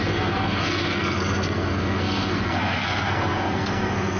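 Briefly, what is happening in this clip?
Heavy diesel construction machinery running with a steady drone.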